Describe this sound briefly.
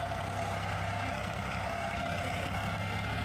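Sonalika DI 50 tractor's diesel engine running steadily as it pulls a trailer loaded with soil.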